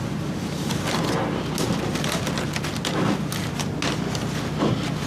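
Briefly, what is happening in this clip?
Cloth rustling and scraping as a plaid wool blanket is pressed and tucked into a wicker basket, with a few sharp clicks and crackles from the wicker being handled.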